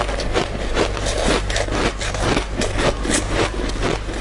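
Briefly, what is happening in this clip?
Refrozen shaved ice crunching as it is bitten and chewed close to a clip-on microphone, a rapid string of crisp crackles.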